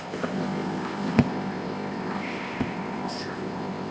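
Steady low room hum from running appliances, with a thin constant tone under it. Two small sharp clicks, about one and a half seconds in and just under three seconds in, as plastic welding goggles are handled and fitted over the eyes.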